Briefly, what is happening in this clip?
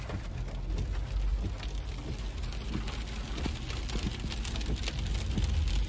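Heavy rain pelting a car's windshield and roof, heard from inside the cabin as a dense patter of drops over a deep rumble.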